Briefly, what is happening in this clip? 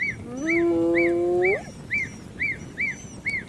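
Wild animal calls.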